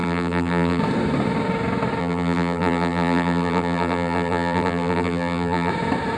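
Sport motorcycle engine held at high, steady revs during a burnout, the rear wheel spinning against the tarmac. The revs drop away right at the end.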